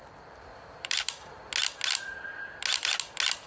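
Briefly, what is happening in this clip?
Mantis Blackbeard dry-fire system in an AR-15-style rifle clicking with rapid trigger pulls.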